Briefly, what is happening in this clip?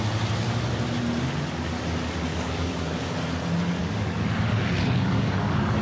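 Several racing trucks' diesel engines running hard together on the track, a loud, steady drone with several engine pitches overlapping and shifting.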